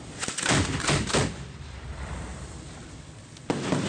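Aerial firework shells being fired by hand: four loud bangs in quick succession about half a second in, then two more near the end, over a steady hiss.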